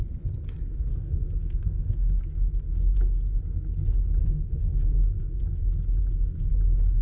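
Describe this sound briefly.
Wind buffeting the camera microphone while moving along the street: a steady low rumble that swells and dips, with a few faint clicks.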